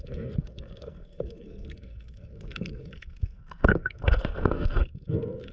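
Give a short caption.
Underwater sound from a spearfisher's camera: water gurgling and rushing, with irregular knocks and clicks.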